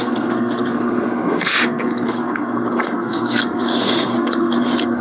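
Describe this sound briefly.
Close-up chewing and crunching of a fried chicken strip.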